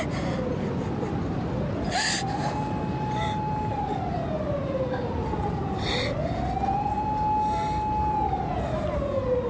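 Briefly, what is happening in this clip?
An emergency-vehicle siren wailing in a slow repeating cycle.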